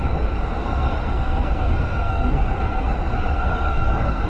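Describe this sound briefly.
E231-series electric commuter train running at speed, heard from inside the driver's cab: a steady rumble of wheels on rail with a steady whine held over it throughout.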